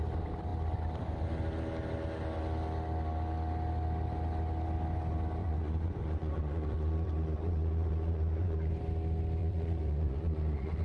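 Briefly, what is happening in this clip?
Outboard motor on a small open boat running steadily at speed.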